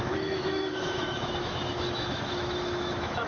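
Loud roadside street noise with traffic and crowd voices, and a steady held tone that stops about three seconds in.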